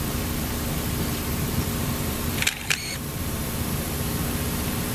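Single-lens reflex camera shutter firing: two sharp clicks in quick succession about halfway through, over a steady hiss.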